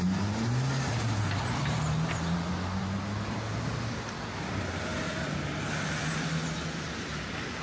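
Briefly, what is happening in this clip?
City street traffic: motor vehicle engines running and passing.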